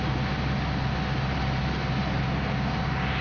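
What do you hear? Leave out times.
Water taxi's engine running steadily underway, heard on board as a loud, even drone with a thin constant whine above it.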